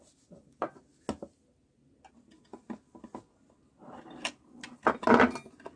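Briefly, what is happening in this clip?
Plastic housing of a Eufy HomeBase 2 being pried apart with a metal blade and its inner chassis slid out of the shell: scattered clicks and short scrapes.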